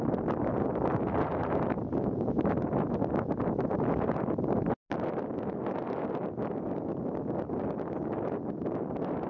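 Wind buffeting the microphone: a steady rushing noise with no calls in it. It breaks off for an instant about halfway through, then goes on a little quieter.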